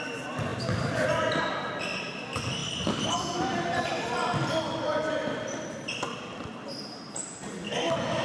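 Basketball game sounds in an echoing gym: many short, high sneaker squeaks on the court floor and a basketball bouncing, over a steady background of players' and spectators' voices.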